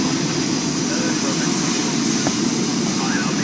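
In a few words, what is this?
SUV engine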